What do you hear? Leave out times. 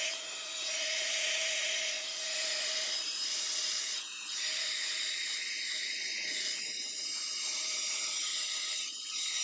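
Master heat gun running.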